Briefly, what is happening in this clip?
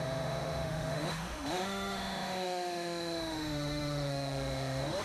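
Gasoline chainsaw cutting into a log, its engine pitch sagging under load in the cut and rising sharply each time it frees up, over and over.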